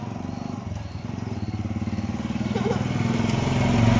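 A vehicle engine running steadily and growing louder toward the end as it comes closer.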